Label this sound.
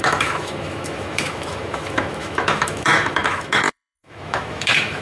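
spoon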